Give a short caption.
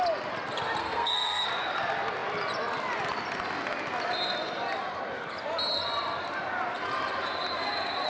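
Basketball game ambience in a large hall: a steady babble of many voices from players and spectators, with a basketball dribbling on the court.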